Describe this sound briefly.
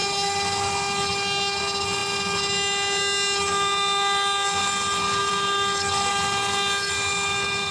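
CNC router spindle running at a constant high speed with a steady high whine while its carving bit engraves a wooden cylinder turning on a rotary axis, a rough cutting hiss under the whine.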